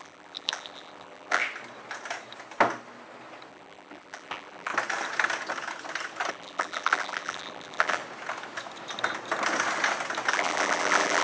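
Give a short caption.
Hailstorm.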